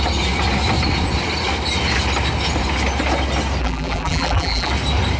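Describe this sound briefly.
Heavy earthmoving machinery working, a dump truck and a wheel loader, with diesel engines running under load.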